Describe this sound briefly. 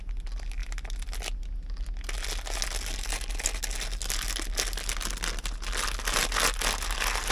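Crinkling and rustling from handling, with scattered small clicks, over a faint steady hum.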